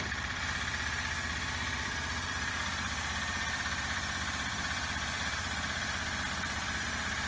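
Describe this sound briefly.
Steady machine hum with a faint high whine above it, the even drone of a motor running without pause.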